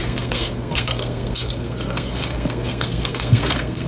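Boiled shrimp being handled, peeled and eaten with the fingers: a scattered handful of soft crackles and clicks of shell and mouth sounds, over a faint steady low hum.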